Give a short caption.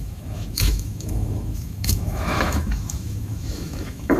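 Small screwdriver prying at the plastic housing of a Honda 12-volt power port: quiet scattered clicks and scrapes of plastic and metal.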